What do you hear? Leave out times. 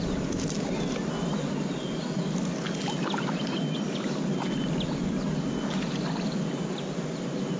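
Steady outdoor rushing noise on a GoPro microphone.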